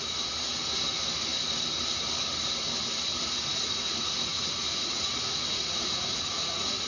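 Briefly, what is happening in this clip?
Large vertical band saw running with a steady high-pitched whine and hiss as it cuts mango-wood slabs.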